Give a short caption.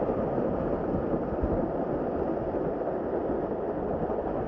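Waterfall water pouring and splashing right over the microphone, a steady rushing.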